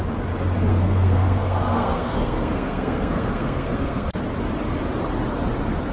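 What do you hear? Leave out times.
Street traffic: a steady hum of cars on a city road.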